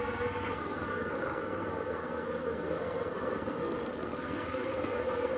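Steady mechanical hum with several held tones, unchanging throughout.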